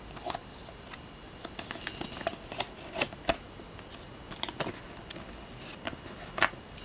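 A folded paper instruction leaflet being handled and unfolded: irregular crinkles and crackles of the paper, the loudest near the end.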